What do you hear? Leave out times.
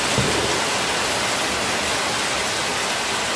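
Steady hiss of background noise.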